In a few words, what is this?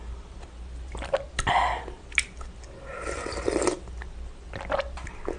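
slurping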